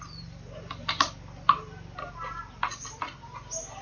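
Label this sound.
clicks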